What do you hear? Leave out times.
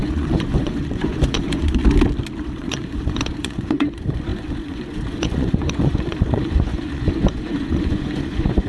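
Mountain bike ridden fast over a dirt trail: a steady low rumble of wind on the microphone and knobby tyres on the ground, with frequent clicks and rattles as the bike jolts over bumps and roots.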